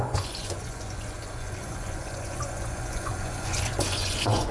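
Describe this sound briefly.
Handling knocks and clicks from a plastic blender jug and lid.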